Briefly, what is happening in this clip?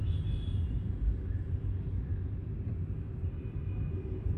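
Steady low rumble of road and engine noise heard from inside a moving car driving in city traffic.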